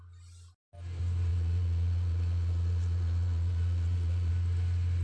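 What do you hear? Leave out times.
Pot of chicken soup bubbling over a low steady hum.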